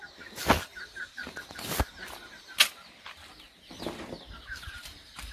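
Chickens clucking, with a rapid run of short high chirps, broken by three sharp knocks in the first three seconds.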